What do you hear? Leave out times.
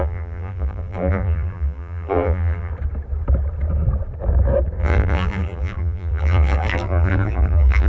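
Wind rumble and water slapping on a windsurf rig, with scattered knocks from the rig.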